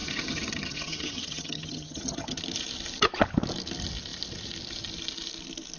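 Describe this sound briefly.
Water running steadily from a faucet, broken by a few sharp knocks.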